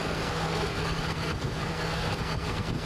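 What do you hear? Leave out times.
Motorcycle engine running at road speed under a heavy rush of wind on the microphone, the engine note shifting in pitch a few times.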